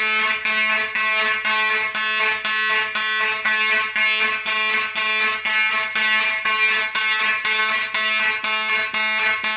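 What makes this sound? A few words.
fire alarm horn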